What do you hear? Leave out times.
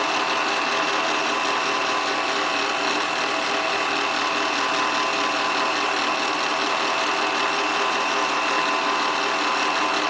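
8mm film projector running, a steady mechanical whirr and clatter with a constant whine.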